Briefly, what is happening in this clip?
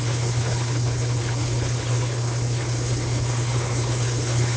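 Airbrush setup running: a steady, even airy hiss with a low constant hum underneath, as red paint is airbrushed onto a small taped-off taillight part.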